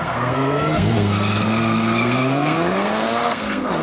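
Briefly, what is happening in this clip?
Nissan drift cars' engines revving hard, the pitch rising and falling again and again with the throttle, over tyres screeching as the cars slide sideways.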